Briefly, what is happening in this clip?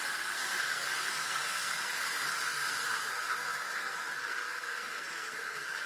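Model railway goods train running on the layout.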